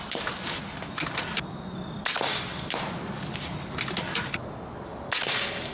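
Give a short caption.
A .25-calibre Kalibrgun Cricket PCP air rifle firing a steady string of slugs.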